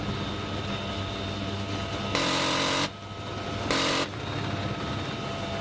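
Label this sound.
machine gun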